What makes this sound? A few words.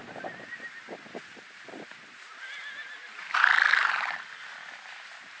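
horse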